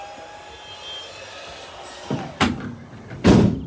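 Rear door of a Ford Transit Custom van being closed: a couple of lighter clunks, then a loud slam about three and a half seconds in.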